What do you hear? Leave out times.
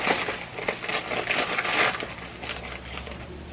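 Thin plastic crinkling and rustling as disposable plastic gloves are pulled from among plastic bags in a kitchen drawer.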